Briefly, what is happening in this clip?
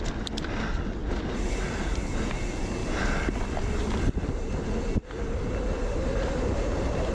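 Mountain bike ridden fast down a dirt forest singletrack: steady wind rush on the body-mounted camera's microphone, with tyre noise on the dirt and the frame and parts knocking and rattling over bumps.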